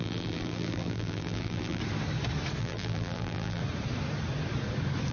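Street traffic with motor engines running, a steady low rumble. Near the end a frying hiss from a large flat wok grows louder.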